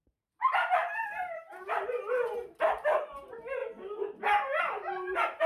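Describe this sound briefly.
A pack of husky-type dogs howling, yipping and barking together in a wavering chorus, excited at feeding time.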